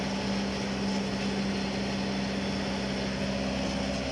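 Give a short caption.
Engine of a Yanmar 82 crawler rotary tiller running steadily under load as the machine works through a flooded, muddy paddy.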